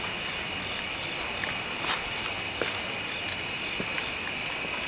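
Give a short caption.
Crickets chirping in a continuous high trill.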